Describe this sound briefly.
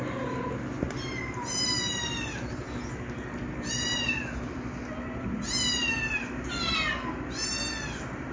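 Kitten mewing repeatedly.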